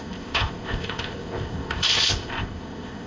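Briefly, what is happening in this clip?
A ratchet wrench ratcheting while it turns ARP L19 connecting rod bolts: scattered light metallic clicks.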